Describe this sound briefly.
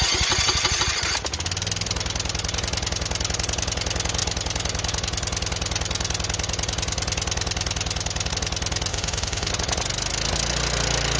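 A Troy-Bilt Super Bronco's 20 hp Kohler Courage single-cylinder engine catches on full choke and runs steadily.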